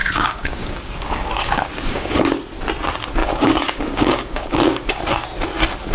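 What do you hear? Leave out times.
Close-miked crunching and chewing of shaved ice and hard icy chunks in the mouth.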